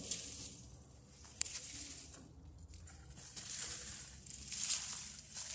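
Dry reed stalks rustling and crackling as a person pushes through them on foot, swelling and fading irregularly, with one sharp crack about one and a half seconds in.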